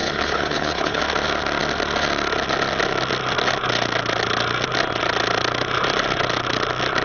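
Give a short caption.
ATV engine running under way on a dirt track.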